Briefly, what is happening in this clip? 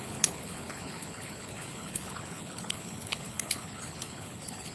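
Cooked mud crab shell being cracked and picked apart by hand while eating: sharp, irregular clicks and cracks.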